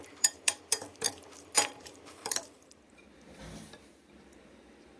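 Utensils clinking against a metal mixing bowl as a spicy fried chicken salad is tossed: about eight sharp clinks in the first two and a half seconds, then it goes quiet.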